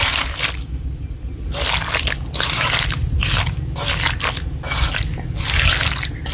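Hand kneading raw boneless chicken pieces in a wet yogurt-and-spice marinade in a clay bowl: irregular wet squelches about two a second, with a brief pause about half a second in, over a low steady rumble.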